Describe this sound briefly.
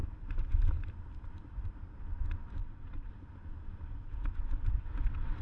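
Mountain bike riding over a dirt singletrack trail, recorded on the rider's action camera: a heavy, uneven rumble of wind and vibration on the microphone, with frequent rattles and clicks from the bike over the rough ground.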